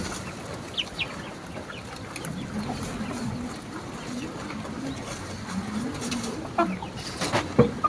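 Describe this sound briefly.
Chickens clucking intermittently in the background: scattered short calls.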